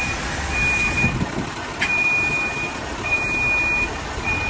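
Isuzu Giga truck's warning beeper sounding a steady high-pitched beep about once every second and a quarter, over the low idle of its 6UZ1 diesel engine. A single sharp click about two seconds in.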